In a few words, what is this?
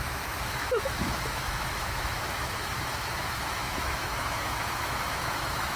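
water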